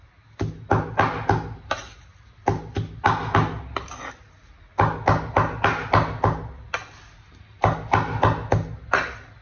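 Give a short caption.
Steel cleaver chopping raw meat into mince on a wooden cutting board.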